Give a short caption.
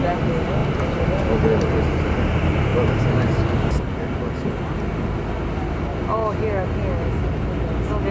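Steady engine and road rumble inside a moving tour coach, with indistinct passenger voices murmuring over it.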